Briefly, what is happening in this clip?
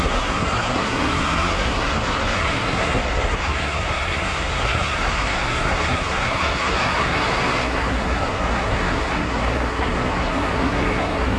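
Motorcycle riding at road speed.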